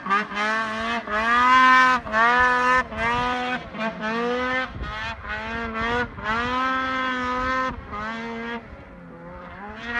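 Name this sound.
snowmobile engine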